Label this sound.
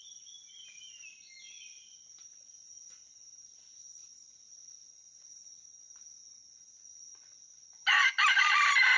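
rooster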